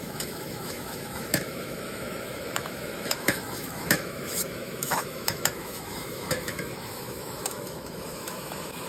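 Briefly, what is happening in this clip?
A steel ladle knocks and scrapes against a wok as chow mein noodles are stir-fried.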